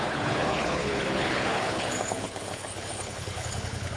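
Suzuki V-Strom 650's V-twin engine running as the motorcycle rides along and passes close by. Its note falls over the first couple of seconds and then holds steady.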